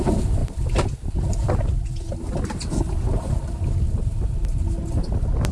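Wind rumbling on the microphone aboard a small boat at sea, over a steady low hum, with a couple of sharp knocks.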